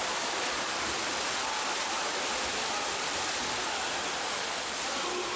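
Steady churning splash of several water polo players sprinting front crawl through the pool, arms and kicks beating the water.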